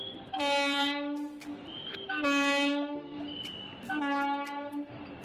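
Vande Bharat Express train horn sounding three blasts of about a second each, loud and at a steady pitch, with short gaps between them.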